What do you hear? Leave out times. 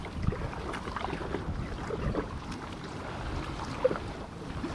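Wind on the microphone and sea water splashing around an ocean kayak out on choppy waves, a steady rough rumble with irregular splashes.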